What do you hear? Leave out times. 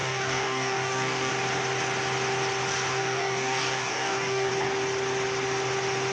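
A Unique door-making shaper running steadily: a constant machine hum with a strong steady tone over a hiss as a wooden door panel is run along the arched template guide to shape its arched edge.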